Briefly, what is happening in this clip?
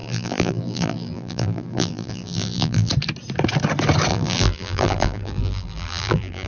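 Paper envelope and mask-sheet sachets being handled and torn open by hand.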